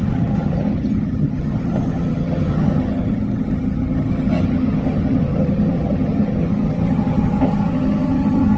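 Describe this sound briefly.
JCB backhoe loader's diesel engine running steadily as the machine works.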